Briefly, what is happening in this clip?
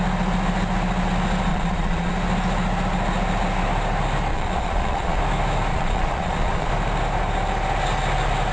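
Diesel engine of a 2008 Pierce Arrow XT fire pumper running at low speed, heard from inside the cab as a steady low hum.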